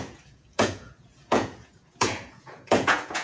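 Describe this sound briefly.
Blade chopping into a tree branch by hand.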